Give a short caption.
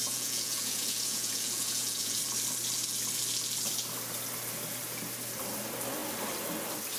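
Water from a pull-out kitchen faucet sprayer hitting the basin of a kitchen sink.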